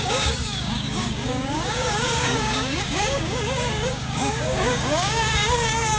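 Several RC racing buggies running laps together, their motors whining up and down in pitch as they accelerate and brake through the track, the whines overlapping, over a steady low hum.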